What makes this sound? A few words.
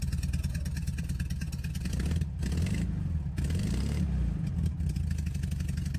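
car engine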